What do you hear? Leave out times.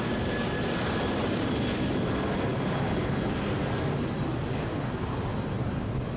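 A nearby airliner's jet engines running steadily at low power.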